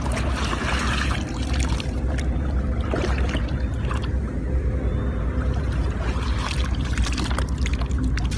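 Shallow lake water sloshing as a woven bamboo fish basket is worked through reeds and lifted out, water dripping from it near the end, over a steady low rumble.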